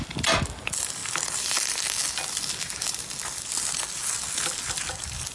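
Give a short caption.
Eggs frying in a pan with a faint sizzle and crackle, broken by a few soft clicks of the pan and spatula.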